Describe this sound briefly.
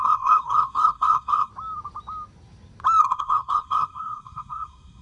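Zebra dove (perkutut) giving its 'ngerot' (kerot) call.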